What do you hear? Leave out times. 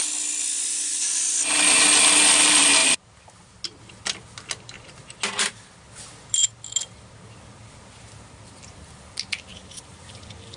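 Drill press running while its cutter grinds through an abrasive angle-grinder disc.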